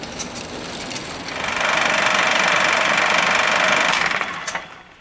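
A steady, rapid mechanical clatter with a faint whir that swells in about one and a half seconds in. Two sharp clicks come near the end before it fades out.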